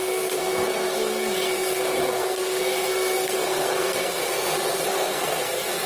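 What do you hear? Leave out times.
Kitfort stick vacuum cleaner running steadily: a constant motor hum on one held pitch under a rush of air.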